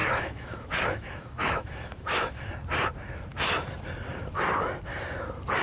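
A man breathing hard from exertion, with short, sharp breaths out at a steady pace of about one every second or a little less, in time with each lunge and twist.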